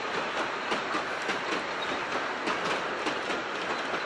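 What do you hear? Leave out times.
Vintage passenger carriages of a heritage train rolling past at speed: a steady rumble with the rhythmic clickety-clack of their wheels over the rail joints.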